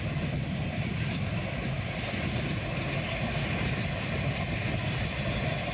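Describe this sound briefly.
Empty log wagons and container flat wagons of a freight train rolling past close by, a steady, unbroken rumble of steel wheels running on the rails.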